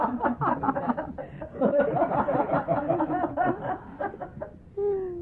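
A small group laughing and chuckling together, with some overlapping talk mixed in, dying down after about four seconds; a single short voice sound follows near the end.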